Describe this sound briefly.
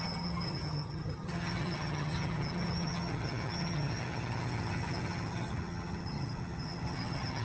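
Komatsu D50P crawler bulldozer's diesel engine running steadily under working load.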